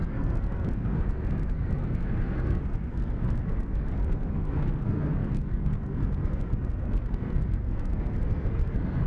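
Motorcycle riding at highway speed, heard from a helmet camera: steady rushing wind over the microphone with crackling buffeting and the engine's drone underneath.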